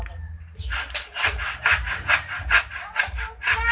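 Hands working a plastic pipe compression fitting onto a foot valve: a quick run of rubbing, scraping strokes, about three or four a second, with dull handling bumps underneath.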